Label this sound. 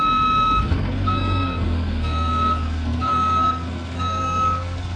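reversing beeper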